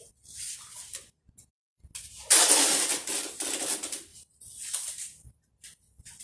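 Scraping and rustling noises from hands working on a tape-wrapped cardboard shipping box, in a few short bursts, the loudest starting about two and a half seconds in and lasting nearly two seconds.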